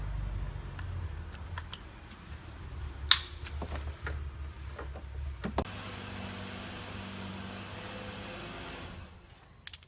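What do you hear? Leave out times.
Hands handling plastic parts, a rubber plug and wiring connectors inside a stripped Nissan Murano Z51 front door: scattered clicks, taps and rattles.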